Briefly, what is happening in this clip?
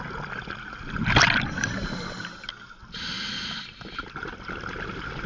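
Scuba diver breathing through a regulator underwater.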